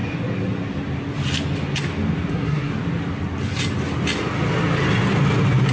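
Low rumble of road traffic that swells about four and a half seconds in, with a few light clicks of a hilsa being worked against a boti blade.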